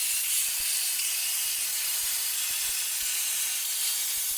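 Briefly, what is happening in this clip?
CNC plasma cutter torch cutting 3 mm steel plate.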